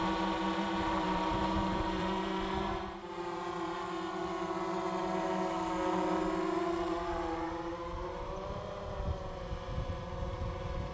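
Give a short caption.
GoPro Karma quadcopter's propellers whining as it flies in and hovers close.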